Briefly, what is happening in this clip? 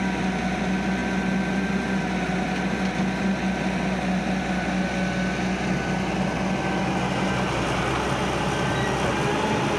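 Fiat-Hitachi FH130W.3 wheeled excavator's diesel engine running under load with a steady high whine while it digs and swings loads of soil.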